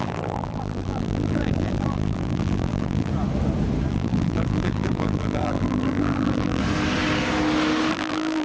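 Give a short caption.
Cars on a race track running past one after another, their engine notes rising and falling several times, with tyres squealing as they slide.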